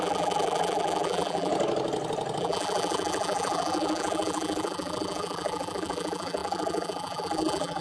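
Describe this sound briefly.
Electric drill running a homemade table scroll saw, its blade moving up and down to cut a half-inch piece of wood, with a fast, even rattle.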